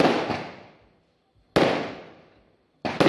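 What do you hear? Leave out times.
Aerial fireworks bursting.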